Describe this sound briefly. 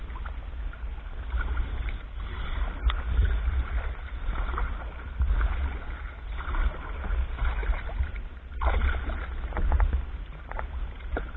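Kayak paddling with a wooden Greenland paddle: irregular splashes and drips as the blade dips in and lifts out of the water, over a steady low rumble.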